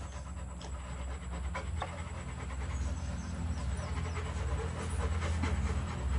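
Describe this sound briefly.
Rottweiler puppies panting steadily with open mouths.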